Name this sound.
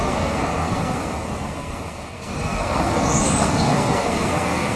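waves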